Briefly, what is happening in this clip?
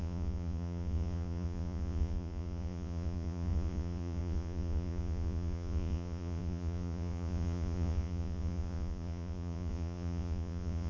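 In-cabin sound of a Scion FR-S lapping a track: its 2.0-litre flat-four engine running under load beneath a heavy, steady rumble of road and wind noise.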